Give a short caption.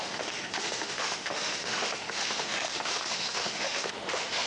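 Rapid, continuous tapping and scuffing of dancing feet on pavement, a dense patter of short taps, over a steady low hum.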